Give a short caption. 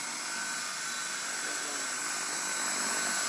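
CopterX 500 electric RC helicopter hovering just off the ground: a steady whine from its brushless motor and gears over the rush of the main rotor.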